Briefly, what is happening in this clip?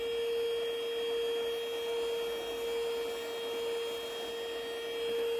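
Perysmith K2 cordless stick vacuum running steadily, a constant motor whine over rushing air, as its floor head is pushed over tiles sucking up spilled flour.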